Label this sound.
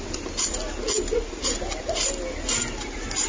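potato peeling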